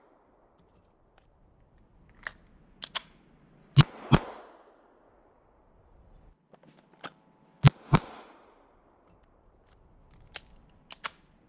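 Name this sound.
pistol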